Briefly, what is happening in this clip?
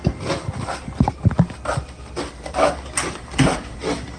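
Footsteps on carpet, among them a toddler walking in shoes made from cardboard cereal boxes, with several sharp knocks and clicks.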